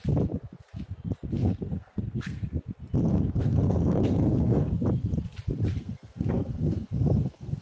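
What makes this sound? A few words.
microphone noise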